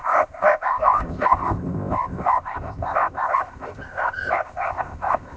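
A team of sled dogs barking and yelping, a rapid string of short, high calls that overlap and keep coming.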